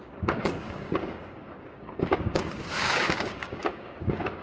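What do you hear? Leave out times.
Fireworks going off overhead.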